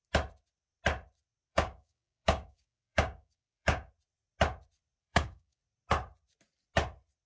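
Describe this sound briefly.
A short length of wood used as a mallet knocking on the tops of forked wooden stakes, driving them into a packed dirt floor.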